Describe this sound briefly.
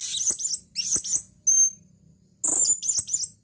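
Male blue-crowned hanging parrot (serindit) calling.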